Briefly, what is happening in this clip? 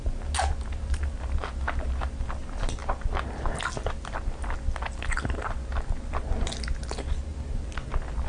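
Close-miked mukbang eating sounds: a person chewing mouthfuls of gravy-soaked chicken curry eaten by hand. Irregular wet clicks and smacks of the mouth and fingers run throughout, over a steady low hum.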